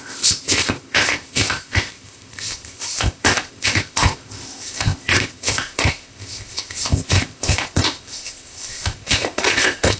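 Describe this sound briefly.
A deck of large square cards being shuffled by hand: a run of short, soft clicks and flicks in irregular clusters as the cards slide and tap against each other, with a few brief pauses.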